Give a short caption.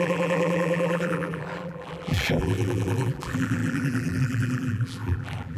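A sung vocal track played back through the Auto-Tune Pro X plugin with an extreme vibrato effect and reverb.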